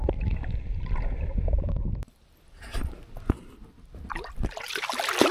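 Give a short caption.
Water splashing, dripping and trickling as a hooked carp is brought into the landing net and lifted out of the lake.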